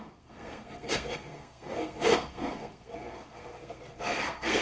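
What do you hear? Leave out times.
A metal socket worked back and forth over creased wire mesh to flatten it out.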